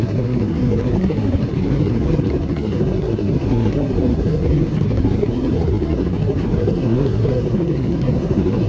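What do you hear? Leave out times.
Helicopter in level flight: rotor and engine make a loud, steady drone, heard from a camera mounted outside on the skid.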